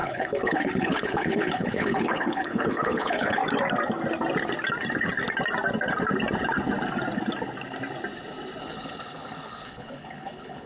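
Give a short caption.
A scuba diver's exhaled air bubbling out of the regulator, heard underwater. There are two loud bursts of bubbling.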